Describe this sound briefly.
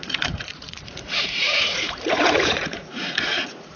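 Spinning reel being cranked to bring in a hooked fish, with swishing and sloshing water as the fish is drawn into the shallows.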